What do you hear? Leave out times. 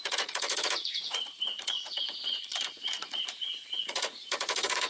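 Rapid, irregular knocking and clattering in clusters.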